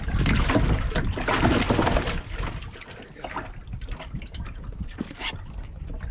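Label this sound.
livewell water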